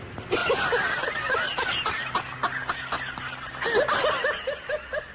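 Laughter: a quick run of short repeated "ha" sounds that dies away near the end.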